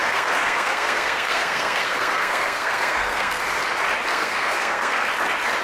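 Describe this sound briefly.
Audience applauding steadily, a dense sustained clapping.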